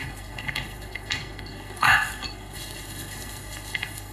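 A few light taps and one sharp knock about two seconds in, as hands work sliced onions through milk in a mixing bowl, knocking against the bowl.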